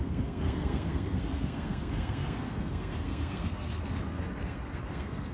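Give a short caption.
Autorack freight cars of a slow-moving CSX train rolling past.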